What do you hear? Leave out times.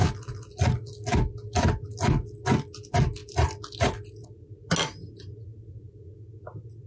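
Chef's knife chopping a red bell pepper on a cutting board.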